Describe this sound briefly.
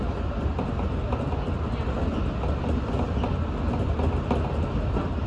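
Electric train running along the rails, heard from inside the front car: a steady low rumble of wheels on track with scattered light clicks.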